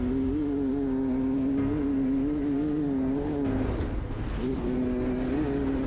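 Dirt bike engine running hard at steady high revs under race throttle, easing off briefly about four seconds in and then picking up again, with wind buffeting the on-board microphone.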